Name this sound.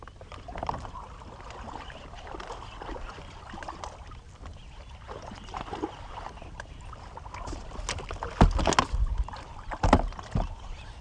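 splashing water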